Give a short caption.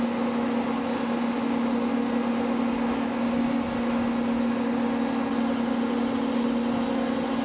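Engine of a grouting rig running steadily under load as it pumps cement slurry through a hose.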